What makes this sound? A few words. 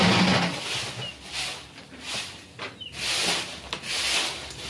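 scraping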